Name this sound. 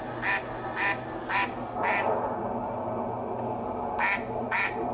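duck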